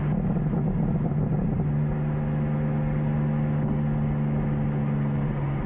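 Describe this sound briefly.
Exhaust of a 2023 BMW M2's twin-turbo inline-six, stock exhaust in Sport Plus mode, heard at the tailpipes while driving. It holds a steady engine note with a few gear changes.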